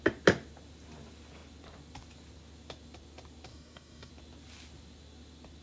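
Two sharp clicks in quick succession, then faint scattered light taps as chalk paste is dabbed through a silkscreen transfer with a plastic squeegee.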